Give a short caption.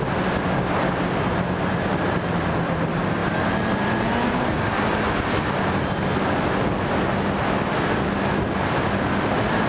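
Snowmobile engine running steadily under way.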